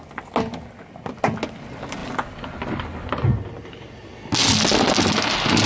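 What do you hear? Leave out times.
A car tyre rolling over objects on asphalt and crushing them, including a plastic toy xylophone and a box of wafer sticks.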